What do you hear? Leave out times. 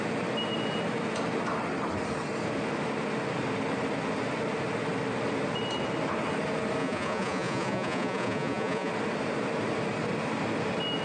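Steady machinery hum in a machine shop.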